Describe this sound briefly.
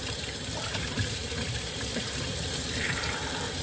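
Kitchen faucet running in a steady stream, the water splashing into cupped hands and the sink while a person drinks from her hand.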